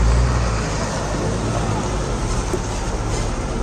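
Heavy diesel lorry engine idling; its low hum is strong at first and drops back after about half a second, leaving a steady rumble.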